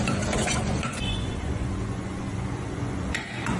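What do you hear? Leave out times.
A metal spoon clinking and scraping against a stainless steel bowl while spiced chicken filling is mixed.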